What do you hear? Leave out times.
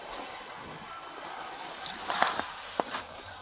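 Police SUV's door being opened and got into.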